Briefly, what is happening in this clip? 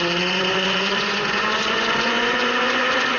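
Motorcycle engine running at a steady cruise under a rush of wind noise.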